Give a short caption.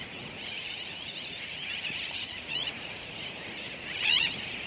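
A large colony of sooty, noddy and fairy terns calling all at once, a dense unbroken chatter of high squealing calls.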